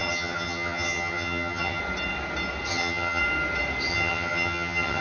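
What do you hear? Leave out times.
TEX Rail Stadler FLIRT diesel multiple unit pulling into the station.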